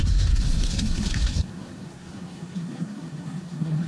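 A stream of water splashing into a mesh fish weigh bag held open, with a low rumble under it; it cuts off suddenly about one and a half seconds in, leaving quieter background with faint voices.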